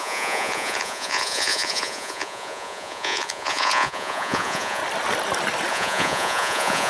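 River water running steadily, growing slightly louder toward the end, with scattered short clicks and knocks, the loudest cluster about three seconds in.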